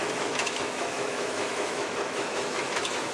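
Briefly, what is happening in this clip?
Automatic wet-wipe packaging line running: a loud, continuous mechanical clatter from the conveyors and wrapping machine.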